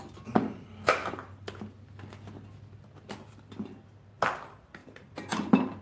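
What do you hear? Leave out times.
Aerosol spray-paint cans knocking and clinking as they are picked up, moved and set down on a table, with plastic caps being handled.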